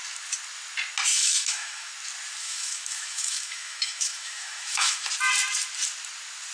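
A kitchen knife cutting onion on a bamboo cutting board: scattered sharp taps of the blade on the board, with a short ringing scrape a little past the middle as the blade slides across the wood.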